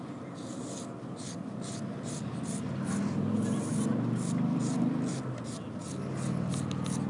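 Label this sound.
carving tool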